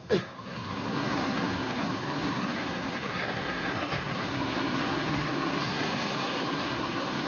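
An engine running steadily at an even speed, rising to a steady level over the first second.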